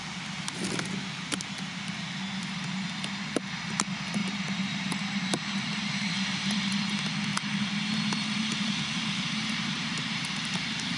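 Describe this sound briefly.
Eurocopter EC145 rescue helicopter's turbine engines spooling up for take-off: a whine rising in pitch over a low running sound, growing steadily louder. Sharp ticks of rain are scattered throughout.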